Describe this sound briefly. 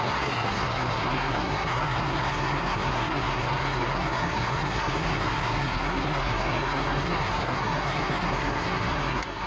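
Cummins L10 inline-six turbo diesel of a 1993 International Eagle 9400 dump truck idling steadily.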